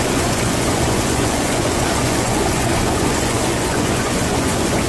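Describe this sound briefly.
Steady rushing of falling water from a mountain stream pouring down as a waterfall.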